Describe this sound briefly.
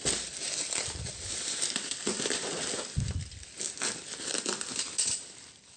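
Bubble wrap crinkling and crackling as hands unwrap and turn a wrapped parcel, with a few low thumps of handling.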